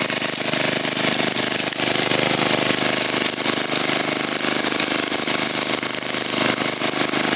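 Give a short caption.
Noma Gran Prix 5-23 snowblower's Tecumseh 5 hp single-cylinder engine running steadily under load while the auger and impeller throw snow.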